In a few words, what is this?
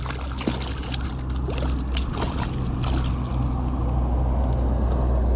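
motor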